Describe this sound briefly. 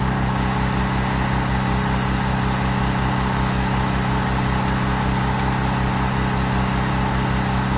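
An engine idling steadily at an even, unchanging pitch.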